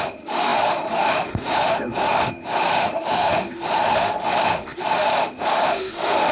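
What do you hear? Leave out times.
Long two-person rip saw cutting lengthwise down a propped log to make planks.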